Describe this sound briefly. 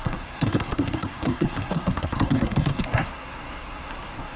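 Typing on a computer keyboard.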